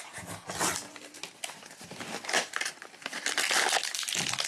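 Foil inner bag of a blind-box figure crinkling and crackling in the hands as it is handled and opened, the crinkling thickest in the second half.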